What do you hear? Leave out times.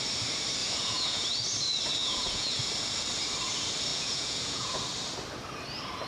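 Forest ambience.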